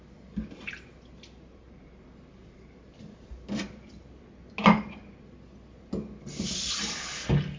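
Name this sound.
water splash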